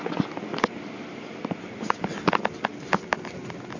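Automated car wash running behind glass: a steady hiss of spraying water, with irregular sharp clicks and knocks scattered over it that stop near the end.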